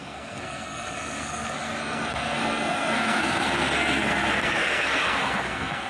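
Light crane truck driving past: its engine and tyre noise build up, peak about four seconds in, then fade as it goes by.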